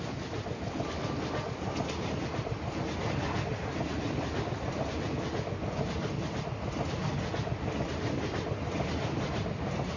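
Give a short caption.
Indian Railways passenger coaches passing close at speed, their wheels clattering in a steady rhythm over the rail joints beneath a loud rolling roar.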